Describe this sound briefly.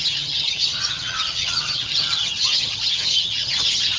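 Birds chirping: a dense, continuous chorus of high chirps, with a short call repeated in quick little runs of notes again and again.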